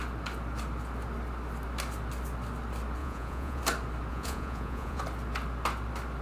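A tarot deck being shuffled by hand, overhand, card edges giving irregular light clicks with a few sharper snaps, over a steady low hum.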